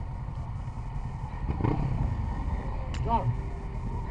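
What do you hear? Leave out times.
A group of motorcycles running at walking pace, a steady low engine rumble.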